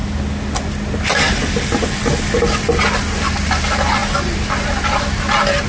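Minced garlic sizzling in oil in a large wok while a metal spoon stirs it, scraping and clinking against the pan. A sharp clank comes about a second in, the sizzle is stronger after it, and another clank comes near the end.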